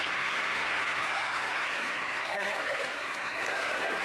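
Large audience applauding, a dense, even clapping that eases off slowly, with faint voices coming through in the second half.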